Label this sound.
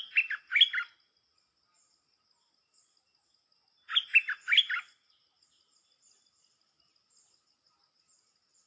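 bulbul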